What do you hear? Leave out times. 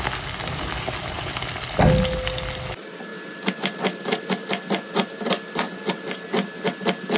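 Onion, carrot and halved cherry tomatoes sizzling in hot oil in a steel frying pan.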